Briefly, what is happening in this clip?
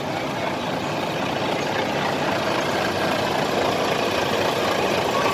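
Red Volvo FH tractor unit driving past close by, its diesel engine and tyres a steady noise that grows gradually louder as it comes alongside.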